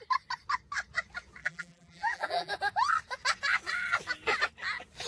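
A young boy's high-pitched vocal outburst: quick, choppy bursts for about the first two seconds, then longer squeals that waver up and down in pitch.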